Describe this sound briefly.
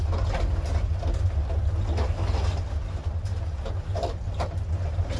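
Ford E350-based step van driving on a gravel road, heard from inside the cab: a steady low engine and road drone with frequent irregular clicks and rattles.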